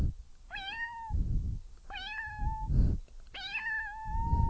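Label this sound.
cat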